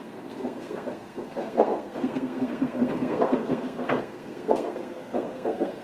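Chiba Urban Monorail 1000-series car standing at the station after arrival: irregular clunks and knocks, with a steady hum for about two seconds in the middle.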